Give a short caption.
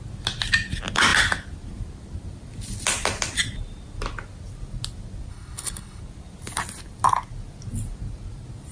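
Small plastic containers being handled, opened and tipped out: irregular clicks, taps and light rattles of plastic.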